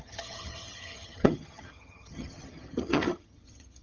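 Hands picking at and peeling clear packing tape off a small cardboard box: faint crackly rustling, a sharp tap about one and a half seconds in, and a short scuff about three seconds in.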